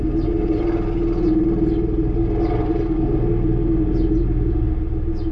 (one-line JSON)
{"title": "Chapel Fields, Helperthorpe, Malton, UK - helicopter fly past ...", "date": "2019-07-31 14:30:00", "description": "helicopter fly past ... lavalier mics in a mop bucket half filled with water ... bird calls ... house sparrow ... collared dove ...", "latitude": "54.12", "longitude": "-0.54", "altitude": "77", "timezone": "Europe/London"}